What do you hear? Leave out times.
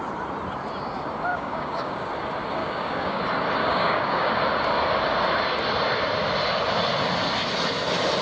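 Four-engined Boeing 747 jet airliner passing low overhead on final approach, gear down.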